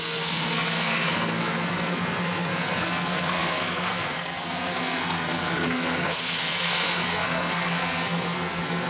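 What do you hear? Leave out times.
Class 170 Turbostar diesel multiple unit running away from the platform, its engines giving a steady low drone, with three short hisses.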